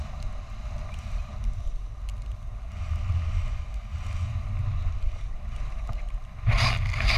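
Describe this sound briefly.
Wind rushing over a pole-held action camera's microphone as a snowboard slides through deep powder, a steady low rumble.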